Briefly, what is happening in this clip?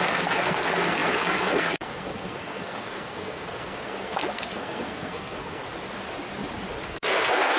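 Shallow rocky stream rushing over stones, louder and quieter by turns.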